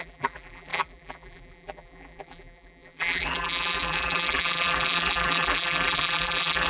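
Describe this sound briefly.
Scattered light knocks and clicks.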